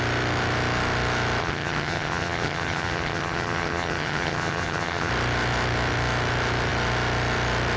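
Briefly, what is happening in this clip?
Predator 212cc single-cylinder four-stroke engine running loud and steady.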